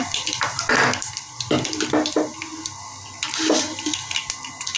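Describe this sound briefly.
Mustard seeds spluttering in hot oil in a pressure cooker during tempering.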